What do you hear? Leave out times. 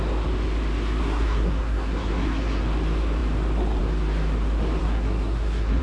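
Small fishing boat's outboard motor running steadily at trolling speed.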